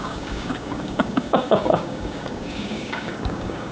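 Dogs playing tug-of-war over a rubber bone toy held in a man's teeth, with a quick run of about four short vocal sounds about one and a half seconds in.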